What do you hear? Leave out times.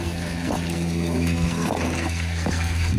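Jeep Wrangler engine idling steadily.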